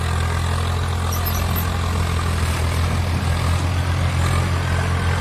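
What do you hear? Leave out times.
Swaraj 744 FE tractor's three-cylinder diesel engine running at a steady speed, a deep, even engine note with no revving.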